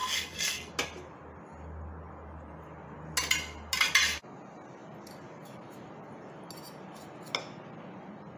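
Metal clinks and clatter from a stainless steel lunch box tray and its spoon being handled, loudest in a cluster about three to four seconds in. After that come a few light clicks of forks against a ceramic bowl.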